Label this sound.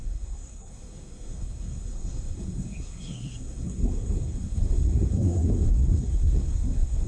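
wind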